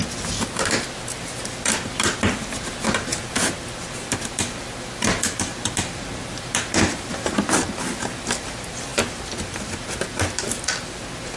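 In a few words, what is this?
laptop bezel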